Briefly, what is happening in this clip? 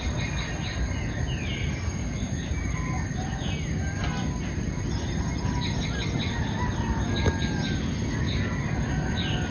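Dawn chorus: many birds chirping and whistling short calls, overlapping throughout, over a steady high-pitched whine and a low background rumble.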